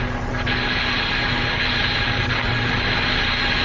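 Steady radio hiss with faint constant hum tones on the Friendship 7 air-to-ground radio channel, open but silent between transmissions.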